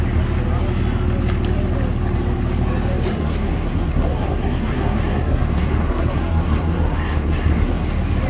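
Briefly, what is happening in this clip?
Boat engine running steadily with an even low hum, with indistinct voices talking in the background.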